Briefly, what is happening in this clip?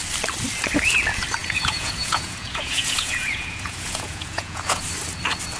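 Brown bears foraging through berry shrubs: scattered crackling and rustling of twigs and leaves underfoot and at the bushes, irregular and fairly quiet.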